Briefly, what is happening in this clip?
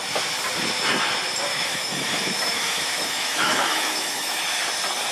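Polson Logging Co. No. 70, an oil-burning 2-8-2 steam locomotive, hissing steam steadily as it rolls slowly past.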